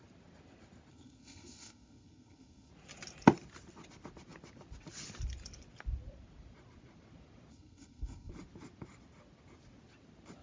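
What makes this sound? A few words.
pencil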